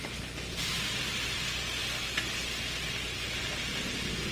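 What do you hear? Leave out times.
Chicken sizzling on a hot gas grill grate as the pieces are turned with tongs.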